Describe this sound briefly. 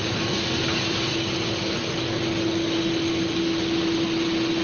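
Belt-driven dal mill machine running steadily.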